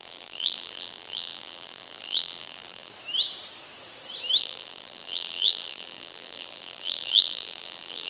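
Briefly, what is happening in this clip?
Birds chirping.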